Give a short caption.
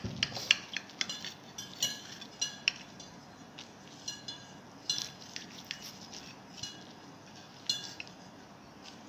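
Edge of a white spatula cutting through an omelette onto a glass plate: sharp clinks and taps against the glass in irregular clusters.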